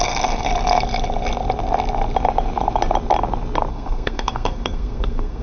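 Beer poured from a can into a glass, filling with a steady splashing pour that has a clear ringing tone. In the second half the pour gives way to a scatter of small ticks and splashes.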